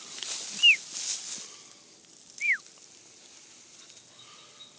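Footsteps rustling through dry undergrowth for the first couple of seconds. Two short, high-pitched whistles each fall in pitch, about a second in and again a little before the middle; the first is the loudest sound.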